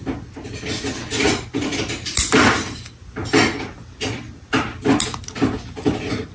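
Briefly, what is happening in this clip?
Irregular clicks, taps and rustles of small objects being handled, with a few sharper clicks.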